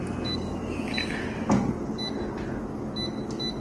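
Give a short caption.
Office photocopier running with a faint low hum, while its touchscreen gives short high beeps as options are pressed.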